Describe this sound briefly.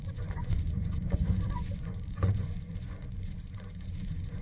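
Wind and water rushing past a Laser sailing dinghy under way, heard as a heavy, steady low rumble on the boat-mounted camera, with a few faint knocks.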